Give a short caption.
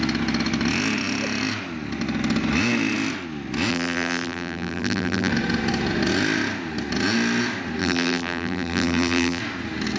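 A pocket bike's small two-stroke engine buzzing as it is ridden, the revs rising and falling again and again as the throttle is opened and eased off. Several times the engine drops briefly toward idle before picking up again.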